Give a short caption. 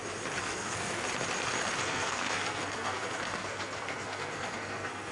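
Model trains running on the layout track.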